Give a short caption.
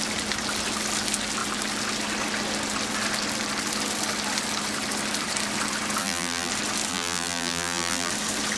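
Steady street-stall background noise.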